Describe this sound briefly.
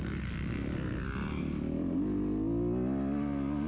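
Dirt bike engine heard from on board while riding a motocross track, revving up and dropping back over and over as the throttle opens and closes through the turns and straights, over steady wind rush.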